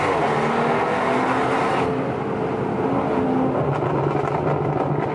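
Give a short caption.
BMW 340i's turbocharged 3.0-litre inline-six, tuned with full bolt-ons, accelerating hard, heard from inside the cabin.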